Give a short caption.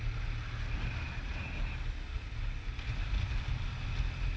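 Motorcycle riding at a steady cruising speed: engine and road noise.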